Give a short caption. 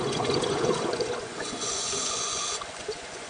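Scuba diver's regulator breathing underwater.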